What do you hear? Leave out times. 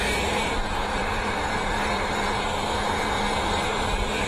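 Handheld heat gun running steadily, its fan blowing with a low, constant hum as it warms vinyl wrap film.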